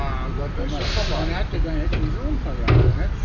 cologne, kyllstrasse, autowerkstatt
soundmap nrw/ sound in public spaces - in & outdoor nearfield recordings